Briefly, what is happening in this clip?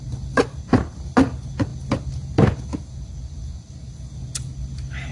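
Knife chopping greens inside a stainless steel bowl.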